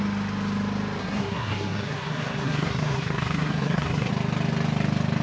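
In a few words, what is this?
engine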